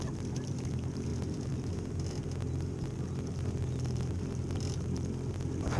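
Boat's outboard engine idling with a steady low hum, and a short louder burst of noise near the end.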